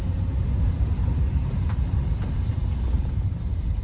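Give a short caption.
Car driving along a country road, heard from inside the cabin: a steady low rumble of engine and tyres on the road.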